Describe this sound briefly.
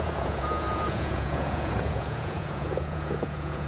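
Caterpillar 252B skid steer loader's diesel engine running steadily while it manoeuvres, with its reverse alarm beeping in three spells.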